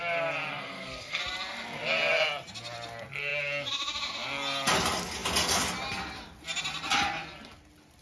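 Zwartbles ewes and lambs bleating over and over, several calls overlapping, some high and some deep. A louder burst of noise breaks in about four and a half seconds in.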